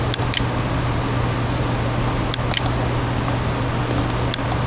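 Computer mouse clicking: a few sharp clicks, two close pairs about two seconds apart and then a single one, over a steady low hum and hiss from the microphone.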